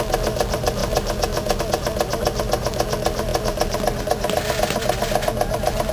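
Jensen 75 model steam engine running steadily on a methylated-spirits vaporising burner, giving a fast, even beat. A brief hiss comes in about four and a half seconds in.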